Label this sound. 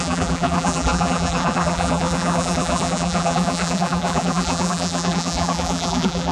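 steam train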